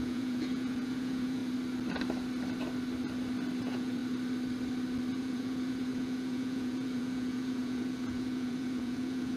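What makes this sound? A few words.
electric motor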